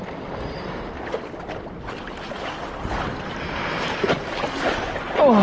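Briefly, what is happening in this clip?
Water splashing and lapping around a surfboard as a surfer paddles out through shallow water.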